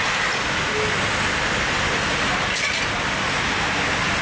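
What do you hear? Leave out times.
Ketchup-bottle packing line running.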